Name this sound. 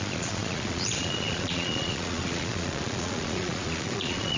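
bird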